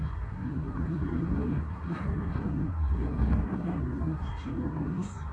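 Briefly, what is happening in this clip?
Schnauzer growling playfully while tugging a rope toy.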